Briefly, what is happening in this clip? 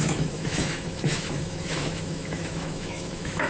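Gloved hands kneading dry, crumbly sablé dough in a plastic bowl: irregular scrunching and rustling of the plastic gloves and dough, with a few sharper clicks.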